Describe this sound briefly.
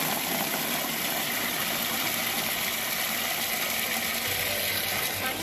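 Water running from a tap into a plastic bucket: a steady rushing hiss as the bucket fills.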